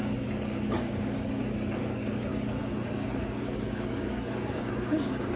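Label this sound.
cat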